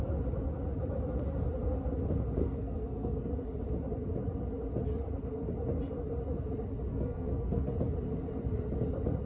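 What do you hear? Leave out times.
Cabin noise of a JR West 225 series electric commuter train on the move, heard from inside the passenger car: a steady rumble with a faint, slightly wavering hum.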